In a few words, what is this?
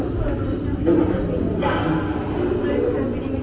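cricket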